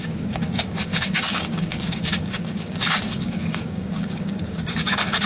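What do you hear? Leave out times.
Electrical contacts in an electric motor's end cover being scraped clean with a thin abrasive strip: a few separate scrapes.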